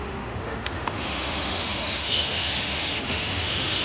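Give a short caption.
A toy remote-control excavator's small electric motors and plastic gearboxes whirring as it drives on its tracks and works its arm.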